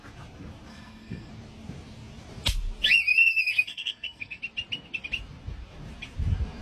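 A sharp snap, then a high whistling tone for under a second that breaks into a quick run of short chirps at the same pitch. A dull thump follows near the end.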